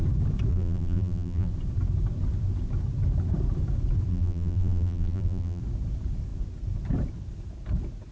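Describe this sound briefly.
Low, steady rumble of a car being driven, road and engine noise heard inside the cabin, with occasional light knocks.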